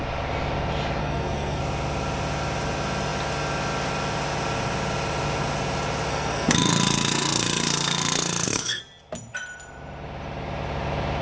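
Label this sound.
air hammer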